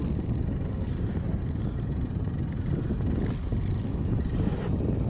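Wind rumbling on the microphone, with faint scattered ticks and clicks from a spinning reel being worked while playing a large fish.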